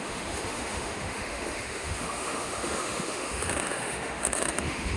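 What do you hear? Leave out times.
Small waves washing up on a pebble beach, with wind rumbling on the microphone.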